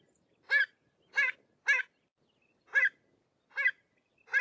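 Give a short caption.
Pied avocet calling.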